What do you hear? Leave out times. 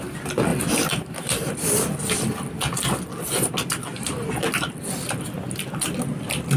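People eating rice and chicken with their hands: irregular chewing, lip smacks and small mouth clicks.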